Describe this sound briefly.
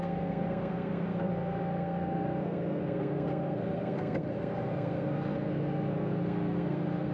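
John Deere 120 excavator's diesel engine running steadily as the machine is tracked onto a lowboy trailer.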